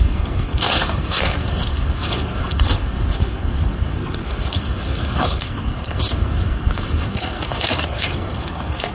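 Wild herb sprigs being snapped and pulled from grass among dry fallen leaves: a string of irregular sharp snaps and crackles, a few of them louder, over a faint low rumble.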